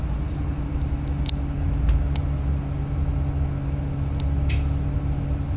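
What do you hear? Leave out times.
Nova LFS articulated bus's diesel engine idling steadily, heard from inside the cabin, with two sharp clacks.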